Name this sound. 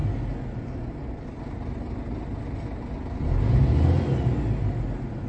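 truck engine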